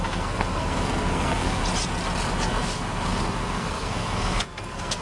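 Sportfishing boat's engine running steadily under a rush of water and wind. The sound drops off abruptly about three-quarters of the way through, with a few sharp clicks after.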